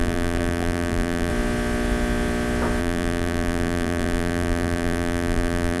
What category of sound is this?
Sound effects > Objects / House appliances